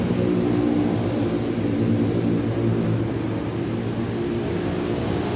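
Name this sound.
engine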